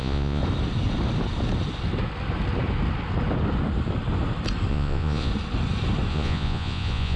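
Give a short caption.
Wind buffeting an action camera's microphone while riding a road bike at speed in a group: a loud, steady low rumble, with a couple of faint clicks.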